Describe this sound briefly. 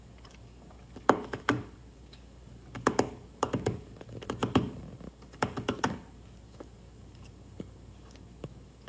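Bird beaks tapping on a window pane: a cockatiel pecking at the glass from inside, matching the tapping of a woodpecker on the outside.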